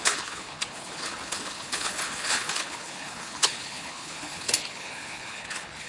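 A handful of sharp, irregularly spaced clicks and taps from wires and plastic connectors being handled in an electric scooter's battery compartment, over a steady background hiss.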